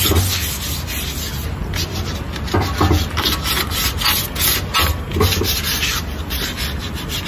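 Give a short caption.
Sandpaper rubbing back and forth over the painted fuel tank of a Hero Honda Splendor motorcycle, wet-sanding the base coat smooth in a run of short scratchy strokes.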